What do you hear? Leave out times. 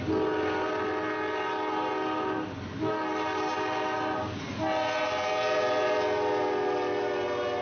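A CSX diesel freight train sounding its air horn in a long, long, short, long pattern, the grade-crossing signal.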